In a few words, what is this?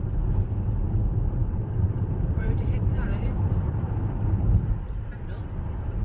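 car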